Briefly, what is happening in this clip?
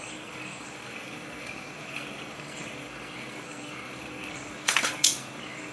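Outdoor ambience.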